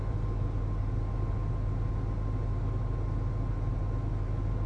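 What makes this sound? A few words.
hum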